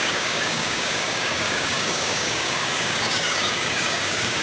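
Steady rushing of water through an indoor waterpark hall, an even wash of noise with no breaks.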